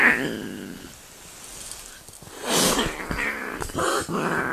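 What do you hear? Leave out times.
A house cat growling in a drawn-out, wavering yowl as another cat comes up to it: a defensive, fearful warning.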